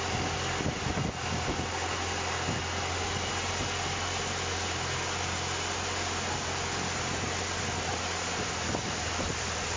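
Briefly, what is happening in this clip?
Longtail boat engine running steadily under way, with water and wind rushing past.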